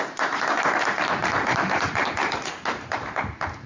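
Audience applauding at the close of a talk: a dense run of claps that starts at once and tails off near the end.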